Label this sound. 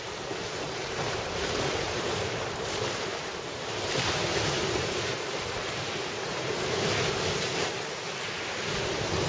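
sea waves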